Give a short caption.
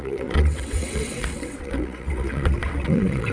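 Scuba regulator breathing heard underwater.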